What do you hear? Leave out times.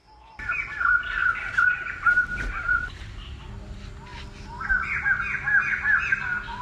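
A bird calling in three bursts of quick, repeated chirping notes.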